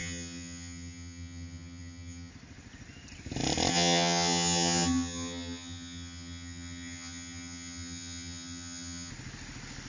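Cable car's haul rope and running gear making a steady mechanical drone with a fine rapid pulse as the car moves along its cable. From about three seconds in, a louder drawn-out pitched sound lasts about a second and a half and falls in pitch as it ends.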